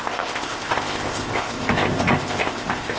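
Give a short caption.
Summer rain falling steadily, a dense patter of raindrops on surfaces all around.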